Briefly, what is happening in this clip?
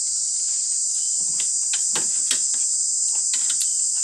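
Steady, high-pitched insect chorus that never lets up.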